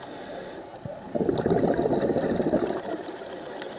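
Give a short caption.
Scuba diver breathing through a regulator underwater.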